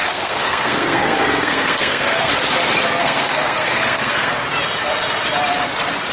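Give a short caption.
A passenger train's rumble slowly fading as it moves away down the line, mixed with people's voices and street noise close by.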